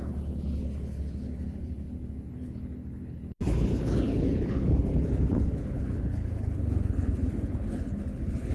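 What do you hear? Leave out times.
An engine running steadily.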